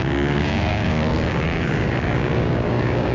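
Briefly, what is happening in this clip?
Pit bike's small single-cylinder engine ridden hard at race pace, its pitch repeatedly rising and falling as the throttle is worked through the corners and straights, with other pit bikes' engines close by.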